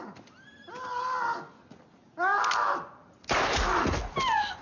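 A single loud gunshot about three seconds in, with a long echoing tail, fired into the fallen sheriff. Short high cries come before it and again after it.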